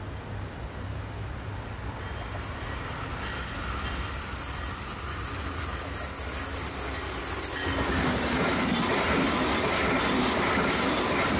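Brightline passenger train approaching on the curve and rolling past, a steady low rumble of engine and wheels on the rails that grows steadily louder as it comes close, swelling further about seven and a half seconds in.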